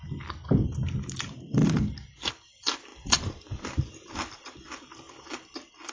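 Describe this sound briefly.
Close-miked chewing of a soft cheese-filled dumpling with sour cream: wet mouth sounds, lip smacks and small irregular clicks.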